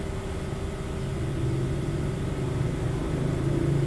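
A steady low mechanical drone from a running motor, growing a little louder about one and a half seconds in.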